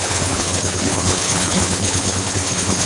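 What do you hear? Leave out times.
Ultrasonic bath running with bottles of slurry immersed in it: a steady hum made of evenly spaced low tones.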